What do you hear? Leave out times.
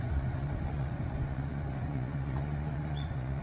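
Diesel railcar idling at a station platform, a steady low engine hum.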